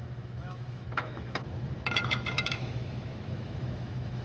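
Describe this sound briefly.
A steady low hum under faint, indistinct voices.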